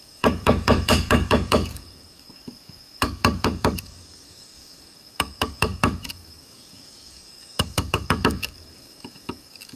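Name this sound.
knocking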